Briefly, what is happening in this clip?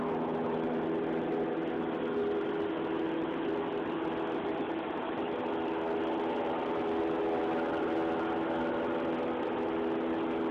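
Light aircraft's piston engine and propeller running steadily at climb power, heard from inside the cabin.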